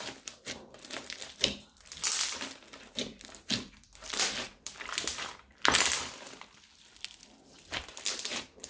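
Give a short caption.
Thick crunchy slime with small beads mixed in, being kneaded and squeezed by hand.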